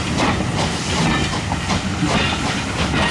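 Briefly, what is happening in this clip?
A steam locomotive working past with rhythmic exhaust beats and hissing steam.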